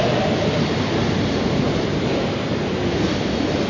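Madrid Metro Serie 9400 electric train moving along the platform and away, a steady rolling rush of wheels on rail. A faint whine fades out right at the start.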